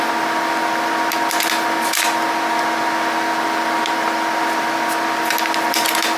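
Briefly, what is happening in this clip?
Gloved hands handling a plastic-bodied 8mm film camera: scattered clicks, taps and knocks of the body and its parts being turned over and worked, over a faint steady hum.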